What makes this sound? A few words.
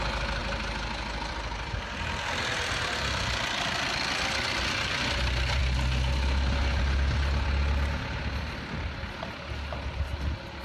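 van engine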